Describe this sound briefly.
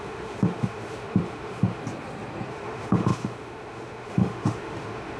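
Hands kneading dough in a stainless steel mixing bowl: about a dozen dull thuds and soft knocks at uneven intervals as the dough is pressed and pushed against the bowl.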